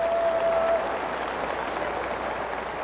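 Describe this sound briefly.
Audience applauding.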